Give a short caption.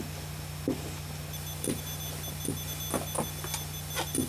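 Dry-erase marker squeaking and tapping on a whiteboard as letters are written: short, irregular taps.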